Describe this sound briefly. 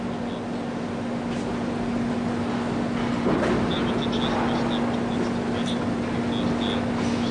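Echoing room sound of a large church nave full of visitors: a diffuse background of people moving and murmuring under a steady low hum.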